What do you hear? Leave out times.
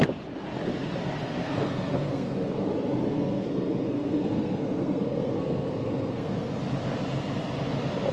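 Sharp latch clicks from a Ram 1500 pickup's cab fittings, including the glove box, over a steady rushing noise.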